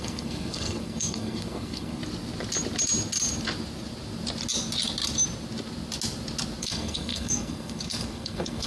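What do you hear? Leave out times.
Irregular light metallic clicks and clinks of steel parts and hand tools on a mechanical seal and its bolts inside a centrifugal pump's bearing frame, as the seal is positioned and secured.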